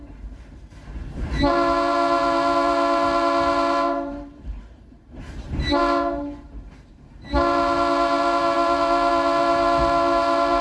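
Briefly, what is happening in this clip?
Train's multi-note air horn blowing the grade-crossing signal: two long blasts, a short one.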